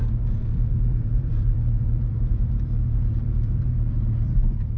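Steady low drone of a car's engine and road noise, heard from inside the cabin.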